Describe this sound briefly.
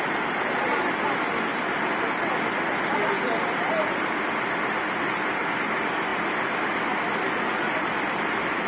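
Large band sawmill running steadily, its blade sawing through a merbau log. A loud, even noise that does not let up.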